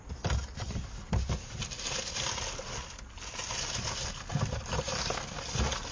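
Rustling and handling noise as things are moved about inside a car boot, with several dull knocks.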